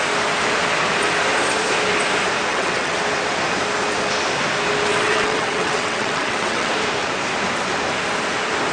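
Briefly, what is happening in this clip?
Steady rushing room noise with a faint constant hum, like a gym's ventilation or air handling.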